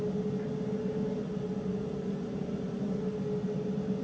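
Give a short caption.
Steady machine hum with a constant tone over a fan-like whir, from the running 60 W MOPA fibre laser's cooling fans.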